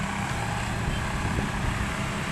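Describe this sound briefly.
Street traffic: motorcycle and car engines passing on a wide road, a steady low rumble.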